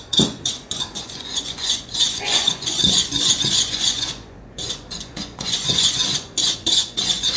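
Stainless steel balloon whisk beating egg yolks and granulated sweetener in a ceramic bowl. Quick repeated strokes of the wires scrape and tap against the bowl, with a brief pause about halfway through.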